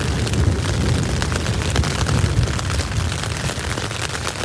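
Rain hitting the tent, heard from inside: a dense patter of many sharp drop impacts over a loud low rumble.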